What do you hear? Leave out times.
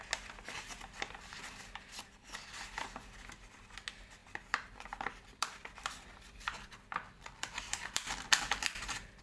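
A sheet of paper rustling and crinkling as it is folded and creased by hand, with many short, irregular crackles and rubs.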